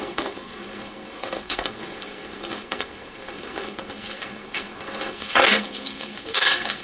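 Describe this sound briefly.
A socket wrench on an extension bar clinking against the cylinder head cover bolts of a Suzuki GS 150 engine, a few sharp metallic clicks in two short clusters with a faint room hum between.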